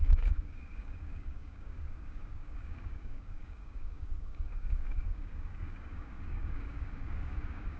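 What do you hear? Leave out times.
Wind buffeting the microphone of a mountain bike's camera and tyres rumbling over a rough dirt trail during a fast descent.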